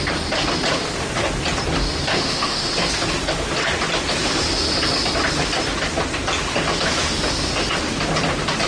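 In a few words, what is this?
rain drips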